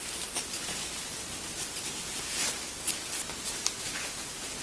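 Disposable diapers rustling and crinkling softly as hands shift and squeeze them in a rubber-banded ring, a few brief crackles over a steady low hiss.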